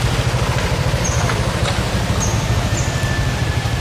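A steady low throb, like a small motor running in the background, with short high chirps every second or so and a few faint clicks.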